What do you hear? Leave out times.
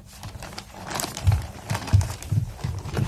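Newspaper rustling and crinkling in faint, irregular bursts as two cats wrestle on and over the sheets.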